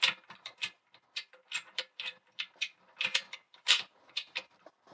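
Irregular small metallic clicks and scrapes as the bolt of a Springfield Armory M1A SOCOM II .308 rifle is worked by hand and rotated back into its receiver during reassembly. One sharper click comes about four seconds in.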